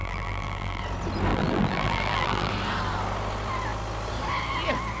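Mini tractor engine running with a steady low rumble. Over it is a high whine that wavers up and down, louder for a moment about one and a half seconds in.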